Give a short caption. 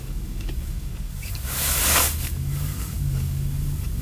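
Someone chewing a mouthful of burger over the steady low rumble of a car cabin.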